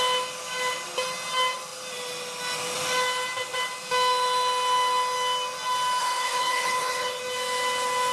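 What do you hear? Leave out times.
CNC router spindle running with a steady high whine as its carving bit cuts into a wooden panel. A rasping hiss from the cut swells and eases as the bit moves through the wood.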